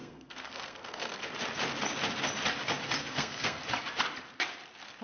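Plastic bag of dry ice crinkling and crackling as it is tipped into a plastic bucket: a rapid, uneven crackle that stops about three-quarters of the way in.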